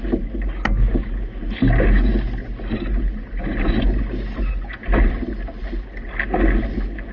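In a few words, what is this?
waves on hull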